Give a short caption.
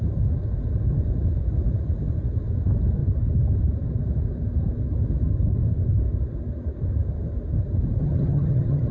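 Deep, steady rumble of the large container ship Ever Fair passing close by, with uneven gusts of wind on the microphone.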